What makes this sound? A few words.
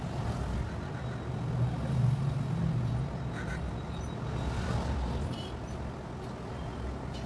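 background rumble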